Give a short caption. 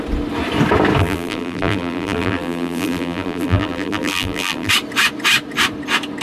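Wood screws being driven through a water pump's mounting feet and rubber pads into plywood.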